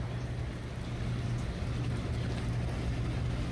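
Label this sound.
water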